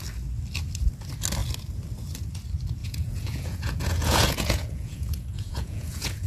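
Dry fallen leaves crackling and rustling in many small clicks as a mushroom is dug out of the leaf litter by hand with a knife, with a louder rustle about four seconds in.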